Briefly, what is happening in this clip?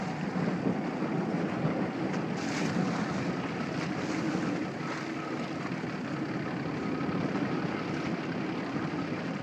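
Steady wind noise on the microphone and sea water lapping against a small boat's hull, with a few brief louder gusts.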